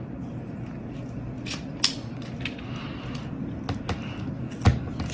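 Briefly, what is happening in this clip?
Small metal tool-handling sounds.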